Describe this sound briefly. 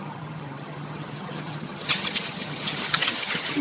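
Spinone rummaging nose-first in leafy garden plants: scattered rustling and snuffling.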